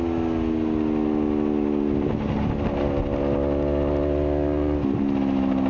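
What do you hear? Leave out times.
Sport motorcycle engine under hard riding on a racetrack. The pitch climbs and falls repeatedly as the rider accelerates, brakes and changes gear, with several sudden pitch drops.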